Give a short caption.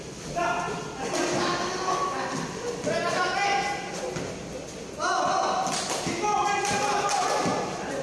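Basketball game in a large covered court: players' voices calling out, with sharp thuds of the ball on the concrete floor and backboard scattered throughout.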